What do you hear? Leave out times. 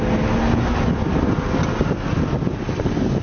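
BMW E36 M3's straight-six engine heard from inside the cabin under hard track driving, its pitch rising and falling as the car accelerates and lifts through corners, over a constant rush of road and wind noise.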